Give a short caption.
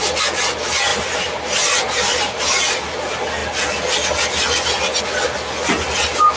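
Acrylic paint being rubbed onto a stretched canvas by hand with a small pad: soft, irregular scrubbing strokes.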